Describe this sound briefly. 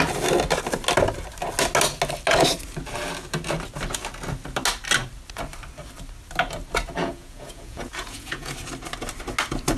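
Rusty sheet-metal parts of an antique JEP toy boat being handled and worked apart by gloved hands: irregular metal clicks, taps and scrapes, with a few sharper knocks as pieces are set down on the workbench.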